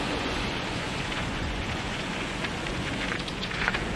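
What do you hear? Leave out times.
Steady wind rushing over the microphone of a moving bicycle, with the tyres rolling on rough asphalt underneath.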